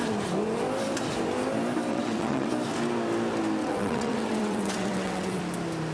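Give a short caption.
A Fiat Coupe driven hard on track.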